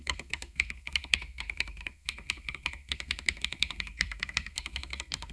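Mechanical key switches on a small macro keypad in a 3D-printed case, typed on quickly in a continuous run of clacks. The case has been damped with PE foam switch pads and a sound-deadening pad to turn a hollow clack into a deeper tone.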